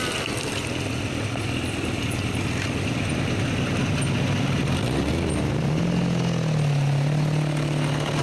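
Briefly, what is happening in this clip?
Motorcycle engine on a wet road.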